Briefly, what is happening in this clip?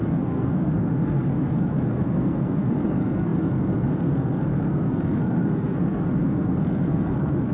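Steady, low engine and airflow noise inside an airliner cabin in flight.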